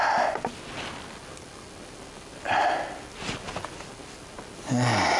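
A man breathing out heavily three times, about two and a half seconds apart. The first and last breaths start with a low groan of voice that drops in pitch.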